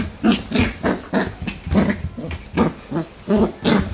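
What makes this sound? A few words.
dog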